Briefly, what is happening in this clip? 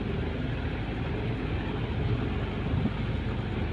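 Boat engine running steadily with a low rumble.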